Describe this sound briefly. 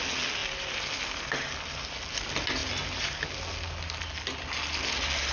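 Chicken thighs sizzling and frying in a bubbling honey, butter and soy glaze in a cast iron skillet over lump charcoal, the glaze hot enough that the cook suspects the butter was burning. A few sharp clicks of utensils against the skillet sound over the steady sizzle.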